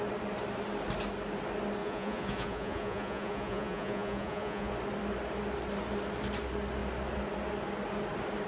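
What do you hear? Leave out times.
Bag labeling machine running with a steady mechanical hum and a few sharp clicks from its mechanism.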